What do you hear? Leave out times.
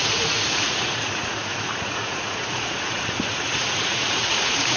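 Heavy rain falling steadily, a continuous hiss that swells louder and eases off in slow waves.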